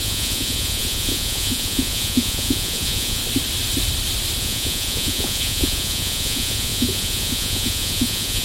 Contact microphone on a log in water near waterfall.
AKG c411, MixPreII